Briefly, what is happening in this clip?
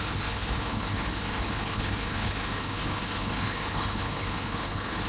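High-speed dental drill whining as its burr cuts through a metal bell.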